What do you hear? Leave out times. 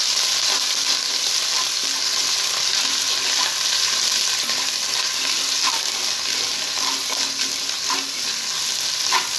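Ginger-garlic paste, onions and green chillies sizzling in hot ghee and oil, stirred with a wooden spatula in an aluminium pot.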